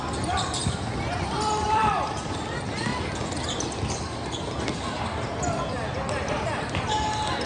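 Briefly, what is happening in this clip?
A basketball being dribbled and bouncing on a hardwood-style court, with sneaker footsteps and the shouts and chatter of players and spectators echoing through a large hall.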